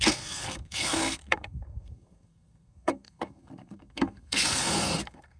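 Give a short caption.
Cordless Ridgid power driver with a socket spinning on the fender bolts in three short bursts.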